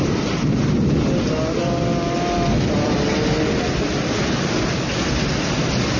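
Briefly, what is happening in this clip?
Heavy monsoon rain pouring steadily.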